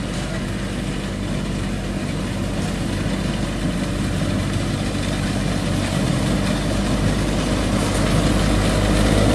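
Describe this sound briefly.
Engine of a 1988-built 10¼-inch gauge miniature railway locomotive hauling a passenger train.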